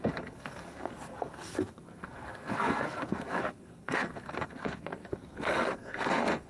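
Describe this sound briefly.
Hands handling an oil filter box and a plastic motor-oil jug: scattered sharp knocks and clicks.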